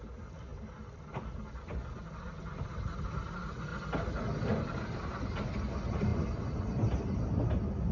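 Narrow-gauge steam locomotive hauling a passenger train, getting louder as it approaches and passes right beneath, with steam hissing as it goes under, then its carriages rolling past.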